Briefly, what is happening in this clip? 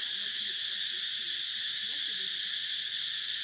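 Steady chorus of insects: a dense, unbroken high-pitched drone of several layered pitches that never lets up.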